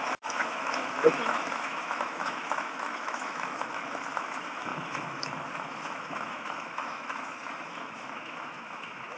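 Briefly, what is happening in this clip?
Audience applauding.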